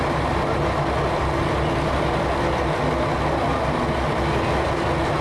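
Diesel railcar engines running steadily as a diesel train pulls slowly into the platform beside another standing diesel train.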